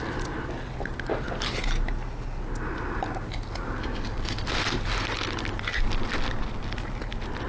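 Two-part epoxy repair compound being mixed by hand: irregular scraping and crinkling strokes of a stir stick working the thick paste, loudest about five and six seconds in.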